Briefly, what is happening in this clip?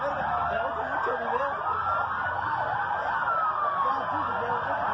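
Several emergency-vehicle sirens wailing at once, slow rising and falling sweeps overlapping one another with faster warbling tones mixed in.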